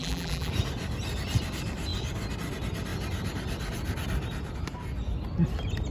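Fillet knife being sharpened, its steel blade scraped repeatedly against a knife sharpener. The scraping eases off about four and a half seconds in.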